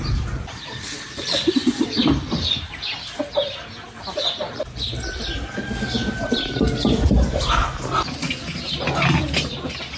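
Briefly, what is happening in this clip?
Chickens clucking and small birds chirping, with a few sharp knocks in between.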